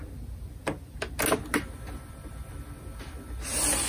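Several light plastic clicks about a second in, from the cassette lid and keys of a portable flashlight, radio and cassette player being handled, then a soft hiss near the end as playback begins.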